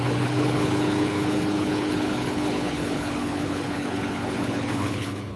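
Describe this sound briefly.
Bandit Intimidator 15XPC wood chipper's engine running.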